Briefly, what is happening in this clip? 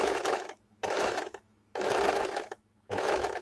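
Domestic sewing machine stitching piping onto a blouse neckline.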